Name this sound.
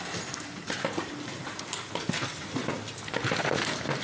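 rooster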